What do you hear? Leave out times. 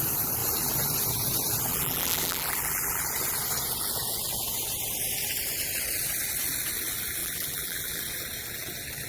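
Water pouring down a small stacked-stone waterfall into a pond: a steady rushing splash whose tone slowly sweeps up and down.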